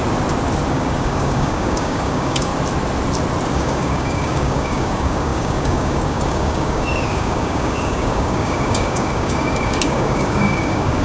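Steady outdoor background noise with scattered faint crackling clicks, and a thin high steady tone coming in about seven seconds in.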